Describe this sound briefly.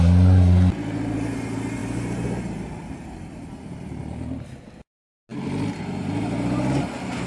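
Modified off-road jeep engines running and revving under load, loud and low-pitched, with the pitch rising and falling.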